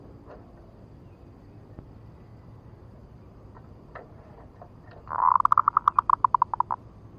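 Zebra dove (perkutut) call: one opening note, then a fast run of about a dozen pulsed coos lasting about a second and a half, near the end. A few faint taps come before it.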